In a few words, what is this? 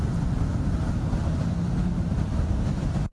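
ambient noise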